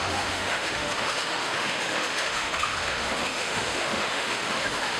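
Continuous clattering and crunching of sheet metal and debris as a heavy machine tears down a metal-clad building, with a low rumble underneath.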